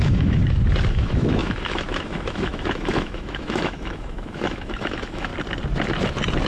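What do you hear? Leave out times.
Loaded touring bicycle rolling over cobblestones, with tyres drumming and the bike and its bags rattling in a fast run of sharp knocks.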